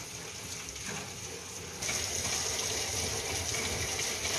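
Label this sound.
rain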